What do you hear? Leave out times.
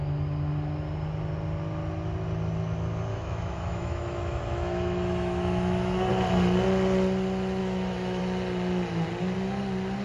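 Pro Street class diesel pickup truck at full throttle pulling a sled.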